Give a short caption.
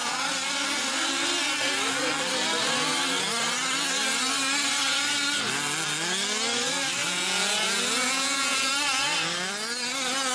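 Several 5th-scale RC trucks' small gas two-stroke engines racing together, their pitches overlapping and rising and falling as they rev up and back off.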